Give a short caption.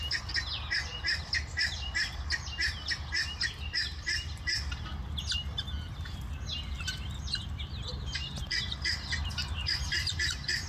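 A helmeted guineafowl flock with young keets calling.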